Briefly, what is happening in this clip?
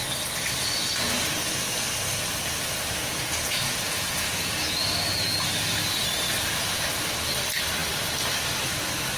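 A spatula scraping and tapping in a nonstick pan of gongura (sorrel) leaf paste, over a steady sizzle.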